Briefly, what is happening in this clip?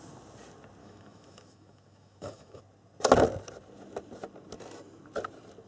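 Handling noises from a metal RC car pit stand with a foam top: scattered sharp clicks, taps and short scrapes.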